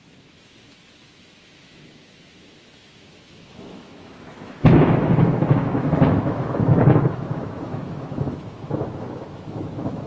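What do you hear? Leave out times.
Thunder with rain falling: a faint rumble builds.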